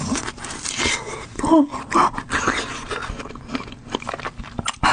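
Close-up mouth sounds of a person chewing food: repeated small wet clicks and crunches as she bites and chews. A brief hum from her about one and a half seconds in.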